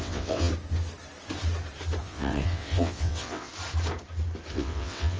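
Soft rustling and handling of a stretchy fabric top as it is pulled and smoothed onto a padded dressmaker's dummy, in scattered short bursts.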